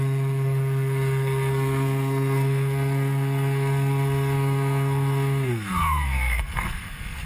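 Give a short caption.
Airflow rushing over a model glider's onboard camera in flight.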